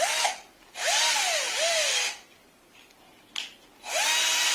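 Bosch 12-volt cordless drill-driver's motor whirring in short bursts while a screwdriver bit is fitted in its chuck. First comes a brief blip, then a longer run that speeds up and slows down twice. After a pause and a click, a steady run of about two seconds starts near the end.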